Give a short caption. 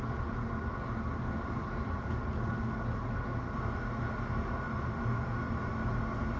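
Passenger lift car travelling upward: the steady hum of the ride.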